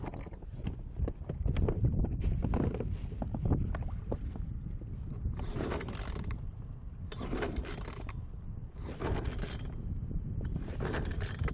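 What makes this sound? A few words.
outboard motor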